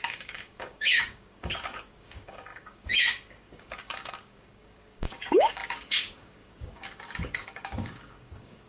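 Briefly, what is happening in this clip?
Pet budgerigar chattering in short chirps, clicks and warbles, mixing in mimicked sounds: an imitation of a ball being thrown and calls of an Indian ringneck parakeet.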